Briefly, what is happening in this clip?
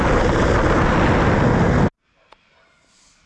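Wind rushing over the microphone, mixed with urethane longboard wheels rolling on asphalt, during a fast downhill skateboard run.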